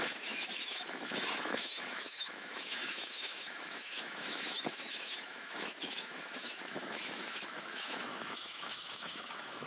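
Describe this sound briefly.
Hand scraping strokes inside the intake port of a Yamaha RX135 two-stroke cylinder, as the port is worked by hand.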